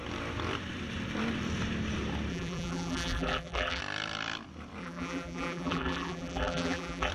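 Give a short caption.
Two-cylinder Can-Am ATV engine riding hard on a dirt track, its revs repeatedly rising and falling with the throttle.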